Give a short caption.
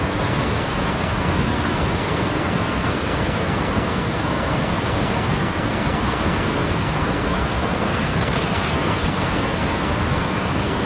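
Loud, steady rush of fast water churning over rocks.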